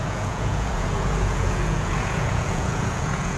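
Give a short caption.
Steady road traffic noise from cars, vans, trucks and motorcycles passing close by on a busy road, with a continuous low rumble of engines and tyres.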